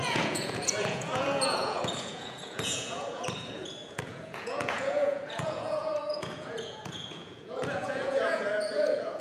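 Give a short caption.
Basketball bouncing on a hardwood gym floor amid players' and spectators' shouts, echoing in a large gym.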